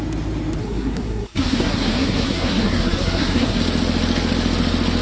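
Fishing trawler's diesel engine running steadily, a low drone. About a second in it cuts to a louder drone with a steady hiss of wind and water from the wake over it.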